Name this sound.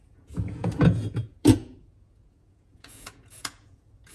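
coffee making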